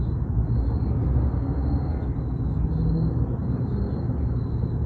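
Crickets chirping in regular high pulses over a low steady rumble.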